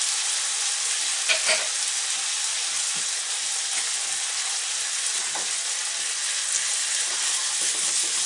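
Frying pan of onion, red pepper and halved boiled eggs in a soy-sauce and vinegar sauce, sizzling steadily over turned-down heat. A couple of light knocks come about one and a half seconds in.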